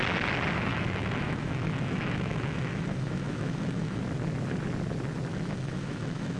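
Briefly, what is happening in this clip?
Roar of an atomic bomb blast on the film soundtrack.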